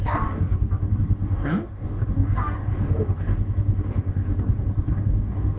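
A steady low rumble fills the background, with a few faint, brief snatches of voices above it.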